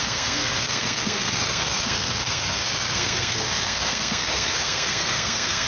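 Handheld sparkler burning with a steady fizzing hiss and fine crackle.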